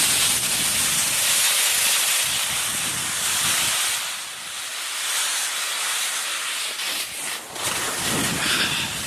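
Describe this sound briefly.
Skis hissing and scraping over wind-rippled snow on a fast downhill run, mixed with wind rushing over the microphone.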